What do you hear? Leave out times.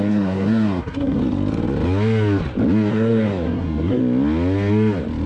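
Off-road motorcycle engine running at changing revs, its pitch rising and falling again and again as the throttle is opened and closed.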